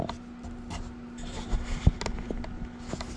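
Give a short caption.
Small plastic and resin charms being handled and set down: light clicks, taps and rustling.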